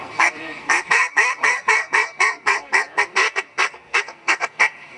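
JJ Lares Hybrid duck call blown in a string of quacks: two single notes, then a fast run of about five quacks a second that gets shorter and quieter near the end.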